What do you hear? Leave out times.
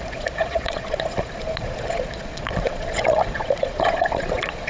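Water heard underwater.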